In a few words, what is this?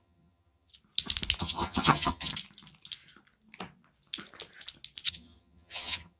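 crinkling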